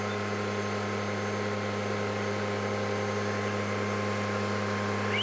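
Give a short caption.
Compact tractor's engine running at a steady speed, a constant low drone that slowly grows louder as the tractor drives up carrying a load on its front loader.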